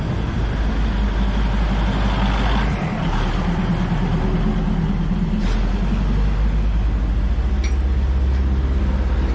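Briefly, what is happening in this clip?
Diesel train engine running with a low, steady drone as the train passes slowly through the market, its pitch shifting a couple of times, with a few sharp clicks.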